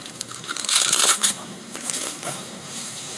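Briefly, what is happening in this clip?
Scattered crunching of snack chips.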